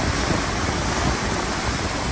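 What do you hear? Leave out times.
Wind buffeting the microphone in uneven gusts over the steady rush of sea water churned along a moving ship's hull.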